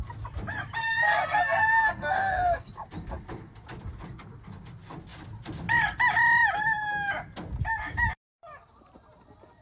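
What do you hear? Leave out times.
Roosters crowing again and again, about six long crows in turn, some of them overlapping one another.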